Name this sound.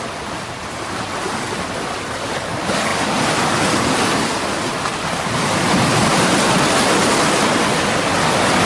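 waves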